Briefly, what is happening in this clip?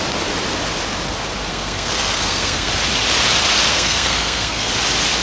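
Wind rustling through the leaves of the trees, swelling and fading in several gusts, with a few faint high chirps.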